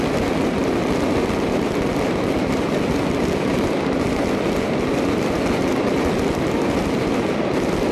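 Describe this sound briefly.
Aerial fireworks display bursting in a dense, unbroken barrage, the blasts running together into one steady, loud noise with no gaps between them.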